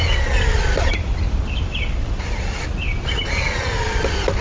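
Power drill driving two wood screws into treated lumber, the motor's pitch falling as each screw bites in. Each one ends in a sharp click, the first about a second in and the second near the end.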